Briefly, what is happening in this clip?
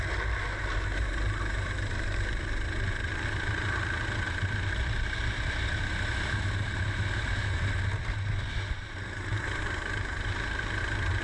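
Four-stroke race kart engine running hard at racing speed, heard from on board the kart. The sound is steady.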